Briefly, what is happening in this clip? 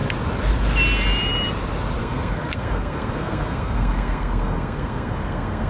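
Steady low outdoor rumble with a hiss above it, uneven in level.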